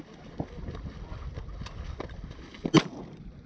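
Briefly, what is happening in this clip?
Shotgun shots over waterfowl.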